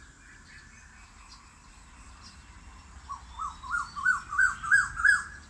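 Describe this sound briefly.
Birds calling.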